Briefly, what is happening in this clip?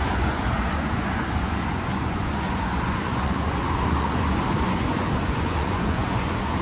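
Steady road traffic noise from cars passing on a city street, a continuous low rumble without a break.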